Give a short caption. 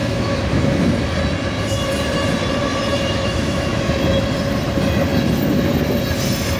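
Double-stack container well cars of a long freight train rolling past close by: a steady rumble of steel wheels on rail with clickety-clack, and a steady high tone ringing above it.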